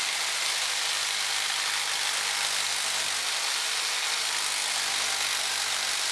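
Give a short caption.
Jigsaw mounted blade-up under a homemade steel table attachment, running steadily while a strip of wood is fed along its blade to shave about half a millimetre of paint off the edge.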